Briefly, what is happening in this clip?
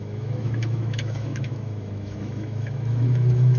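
Car engine heard from inside the cabin, running steadily as the car drives slowly over a rough dirt road, with scattered small knocks and rattles.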